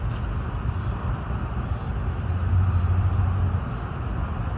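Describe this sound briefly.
Outdoor ambience.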